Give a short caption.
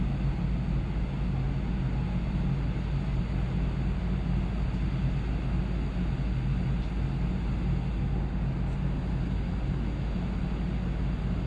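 Steady low drone of the car ferry Lavender's engines and funnel, several hum tones held level with a rumble beneath, as the ship comes into port under way.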